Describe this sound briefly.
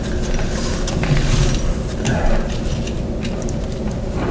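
Light, irregular clicks and taps of small metal car-starter parts being handled and fitted together.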